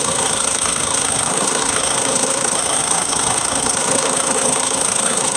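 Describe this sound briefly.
Model mill engine running steadily on compressed air, its fast, even exhaust beats over a constant hiss as it drives a small 12-volt generator.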